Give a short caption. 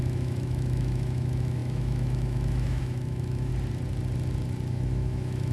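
Passenger ferry's engines running at steady cruising power, heard inside the cabin as a loud, even low hum with a stack of steady tones above it.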